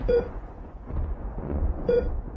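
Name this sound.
patient monitor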